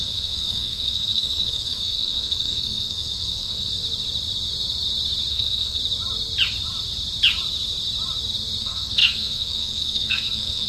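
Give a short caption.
Steady high-pitched drone of insects.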